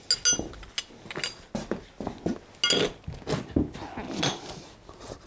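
Metal hand tools, spanners and sockets, clinking and clattering as they are handled: a string of separate sharp metallic clinks, a few of them ringing briefly.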